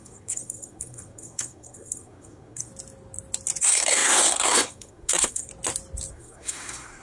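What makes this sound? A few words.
duct tape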